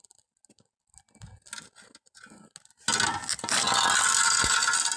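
A few faint scrapes and clicks, then about three seconds in a loud, rough scraping across concrete that lasts about two seconds and stops abruptly.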